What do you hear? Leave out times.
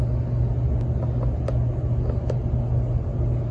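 A steady low hum of background machine or room noise. A few faint light clicks come from small metal and rubber parts being handled.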